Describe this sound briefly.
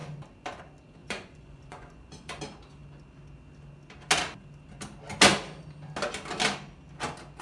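Kitchen handling sounds.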